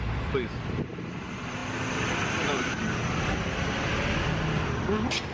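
Steady road traffic noise from passing cars, swelling over the middle few seconds.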